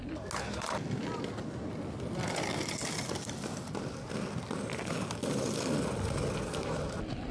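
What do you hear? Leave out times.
Inline skate wheels rolling on asphalt, broken by several sharp knocks of skates striking the takeoff ramp and landing back on the ground, with voices in the background.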